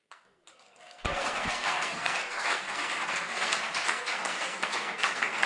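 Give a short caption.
A few light clicks of the cue and pool balls.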